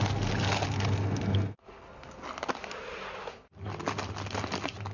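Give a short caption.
Plastic food packets crinkling and rustling as they are handled, over a steady low hum.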